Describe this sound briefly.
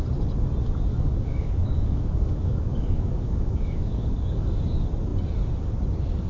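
Low, uneven rumble of wind buffeting the nest camera's microphone.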